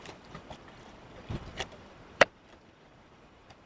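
Water lapping and splashing against a small outrigger fishing boat, with a few sharp knocks and clicks from the boat and gear, the loudest about two and a half seconds in.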